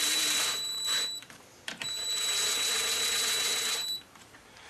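Cordless drill/driver running the chainsaw's bar nuts down onto their studs in two short runs of about one and a half to two seconds each, with a steady high motor whine.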